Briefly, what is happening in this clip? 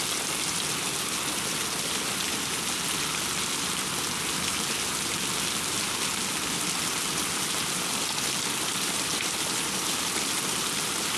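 Steady rain falling: an even hiss with many small, scattered ticks of drops.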